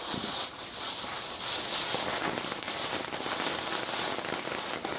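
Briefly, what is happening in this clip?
Boomer Tea Pot ground fountain firework burning: a steady hiss of spraying sparks.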